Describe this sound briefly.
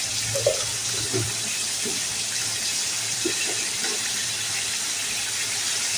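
Steady sizzling hiss of chicken pieces cooking in oil and a little water in a wok.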